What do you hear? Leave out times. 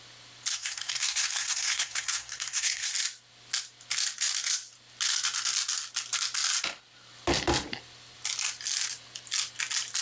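A 3x3 speedcube being turned fast by hand: runs of rapid plastic clicking and clattering from the layer turns, broken by short pauses.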